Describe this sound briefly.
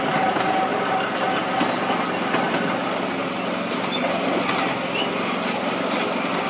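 7¼-inch gauge miniature railway locomotive running along the track: a steady engine hum with faint clicks from the wheels on the rails.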